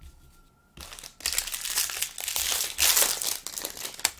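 Foil wrapper of a 2020 Bowman Draft jumbo baseball card pack being torn open and crinkled by hand. The crackling starts about a second in, is loudest around three seconds, and ends with one sharp crack.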